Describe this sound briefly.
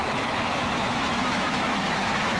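Steam-hauled passenger train passing, a steady, dense rush of locomotive exhaust and rolling wheels.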